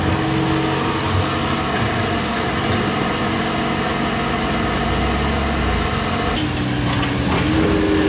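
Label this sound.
motor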